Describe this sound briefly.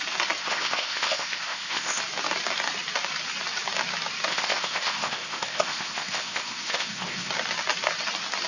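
Steady crackling hiss of outdoor background noise, with about ten short, faint, high-pitched chirps scattered through it.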